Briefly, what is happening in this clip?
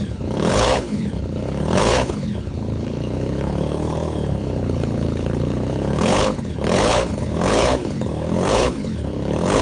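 A heavily modified racing motorcycle built around a Honda VFR750 V4 engine, standing with its rear wheel raised.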